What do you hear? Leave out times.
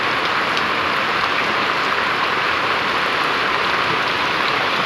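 Torrential rain pouring steadily onto wet ground and fallen leaves, a dense, even hiss of drops.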